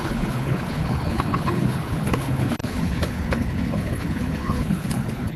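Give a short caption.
Steady low hum of street traffic with engines running, and scattered sharp clicks and knocks over it.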